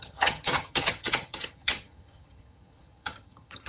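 Tarot cards being shuffled by hand: a quick run of soft card snaps for about two seconds, then a couple of faint ones near the end.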